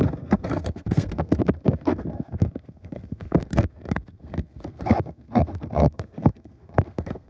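Handling noise from a phone held and carried close to its microphone: a quick, irregular run of rubs, scuffs and taps.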